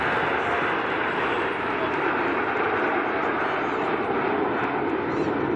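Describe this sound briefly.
Jet noise from a formation of PZL TS-11 Iskra jet trainers flying a display.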